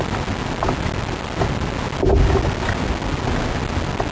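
Wind and sea noise around a small kayak, with a few scattered knocks and clicks and a louder cluster of knocks about two seconds in.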